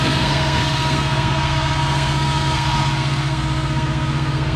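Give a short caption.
BNSF diesel-electric locomotives shoving a loaded coal train uphill: a steady, heavy engine drone with fixed whining tones, slowly fading as the pushers draw away.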